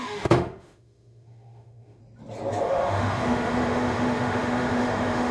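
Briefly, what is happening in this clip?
A power drill-driver running in short bursts, driving screws through a steel hub flange into a wooden block.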